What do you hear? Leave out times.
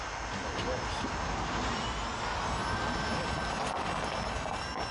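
Tyres crunching and popping over loose gravel as a Mitsubishi L200 pickup converted to electric drive rolls slowly along, with no combustion engine running.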